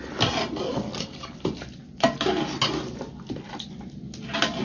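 Metal ladle stirring a thick meat curry in a large metal pot, with irregular knocks and scrapes of the ladle against the pot.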